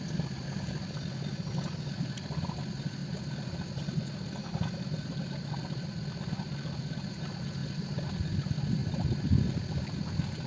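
Honda four-stroke outboard motor idling steadily, with water lapping around the hull; a brief louder swell about nine and a half seconds in.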